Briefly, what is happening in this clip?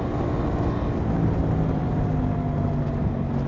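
Aprilia Tuono 660's parallel-twin engine under way.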